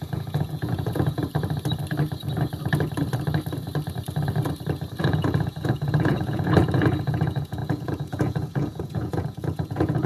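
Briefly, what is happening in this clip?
Chinese dwarf hamster running in a plastic exercise wheel, which rattles quickly as it spins.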